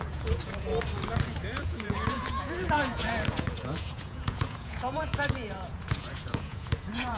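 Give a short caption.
Basketball bounced repeatedly on an outdoor hard court during a pickup game, as sharp irregular thuds, with players' voices calling out in the background.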